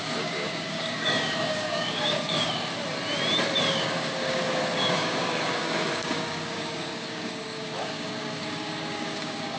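Ambience of a large structure fire: fire apparatus and engines running steadily, a tone that slowly falls in pitch, and several sharp pops in the first half.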